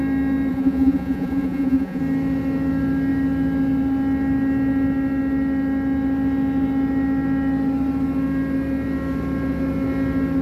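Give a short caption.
Ship's cargo crane machinery running as it works a clamshell grab in a wheat hold: a loud, steady mechanical drone with a strong low hum and fainter higher tones that fade out and come back.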